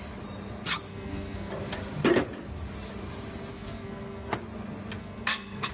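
Injection moulding machine running through a cycle on PP bottle preforms, with a steady hum under it. Several short hisses and knocks sound as the mould opens, ejects the preforms and closes again. The loudest is a clunk about two seconds in.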